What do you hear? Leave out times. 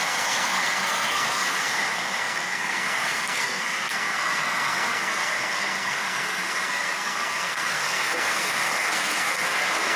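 Model railway train running around the layout, a rake of tank wagons rolling along the track with a steady whirring rush of wheels and motor.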